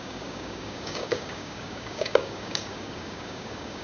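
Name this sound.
plastic parts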